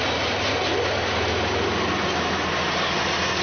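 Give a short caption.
GE ES44DC diesel locomotive, pushing as the rear distributed-power unit of a freight train, passing with its engine droning steadily over the noise of wheels rolling on the rails.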